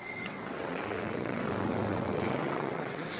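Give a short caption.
Bell 429 twin-turbine helicopter's engines and rotor running loud and steady, heard from the cabin while its downwash churns up a thick cloud of dust on takeoff.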